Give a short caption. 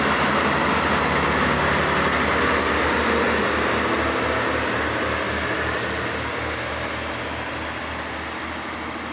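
DR Class 772 'Ferkeltaxi' diesel railbus running past.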